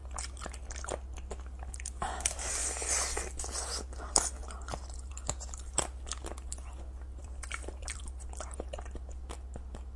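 Close-miked biting and chewing of a crunchy food: many small crunches and clicks, with a longer, denser crunching stretch about two seconds in, over a steady low hum.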